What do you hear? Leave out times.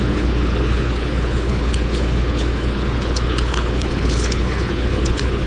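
Steady low hum throughout.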